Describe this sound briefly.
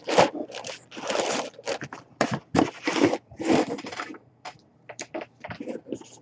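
Clear plastic bag crinkling and a cardboard box being handled, in irregular bursts of rustling and scraping with short pauses between them.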